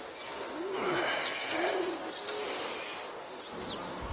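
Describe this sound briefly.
Racing pigeons cooing faintly.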